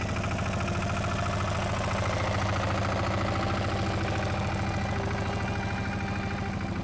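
Pasquali compact tractor's Lombardini diesel engine running as the tractor drives close past, a fast, even chugging that is loudest about two and a half seconds in.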